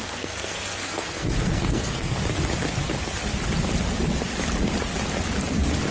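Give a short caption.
Steady rain falling, with a long roll of thunder.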